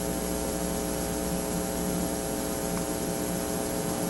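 Steady electrical hum of several tones over an even hiss: the recording's own background noise, with no other sound.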